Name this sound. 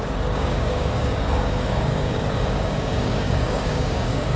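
hammer, grinder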